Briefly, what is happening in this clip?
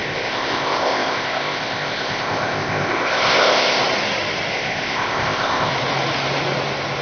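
Small sea waves breaking and washing up a sandy beach.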